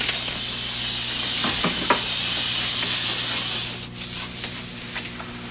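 A steady hiss for about four seconds, which then fades away, with a couple of faint knocks about one and a half seconds in.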